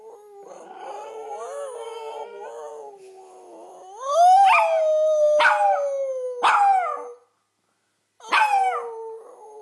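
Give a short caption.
A Chihuahua mix dog howling along with a man who is howling with it. Long howls slide slowly down in pitch and are broken by short, sharp cries that leap up and fall away, with a few brief pauses for breath.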